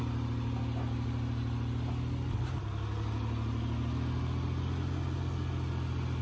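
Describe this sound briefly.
A Komatsu D20A bulldozer's diesel engine runs steadily at working speed.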